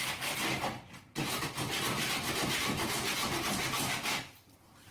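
Hand sanding of a wooden cupboard: quick, even back-and-forth rubbing strokes of abrasive on wood. The strokes come in two runs with a brief break about one and a half seconds in, and die down about four and a half seconds in.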